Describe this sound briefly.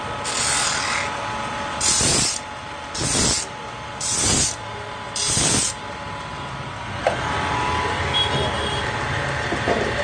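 Electric disc sander running with a steady motor hum.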